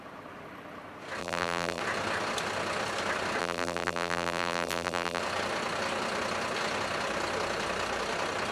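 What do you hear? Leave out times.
Fire trucks' diesel engines idling steadily, heard in several short takes that change in level.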